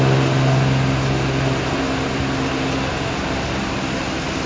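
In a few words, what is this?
hum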